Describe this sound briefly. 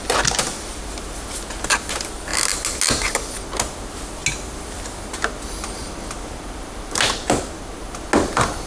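Irregular sharp clicks and snaps of a 2010 Toyota Camry's plastic front door trim panel being pried and worked free by hand, about twenty over the stretch.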